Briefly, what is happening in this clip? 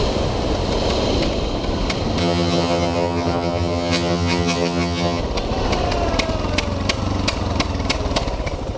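2006 Suzuki DR650SE's single-cylinder four-stroke engine, heard from the rider's helmet with wind on the microphone.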